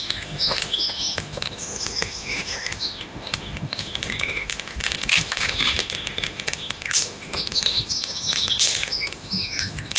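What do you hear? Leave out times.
Small birds chirping over the crackle of a wood fire.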